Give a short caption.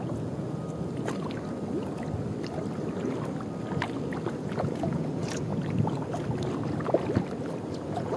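Kayak being paddled on calm water: a steady wash of water along the hull, with scattered irregular drips, small splashes and light knocks from the paddle strokes, picked up by a camera on the bow.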